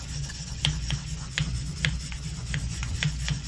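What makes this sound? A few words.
knife on whetstone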